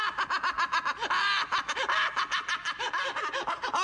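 A person laughing in a fast, unbroken run of short laughs that cuts in abruptly.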